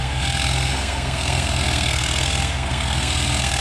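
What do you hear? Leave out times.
Diesel engines of a Swaraj tractor and an excavator running, the tractor's near the microphone.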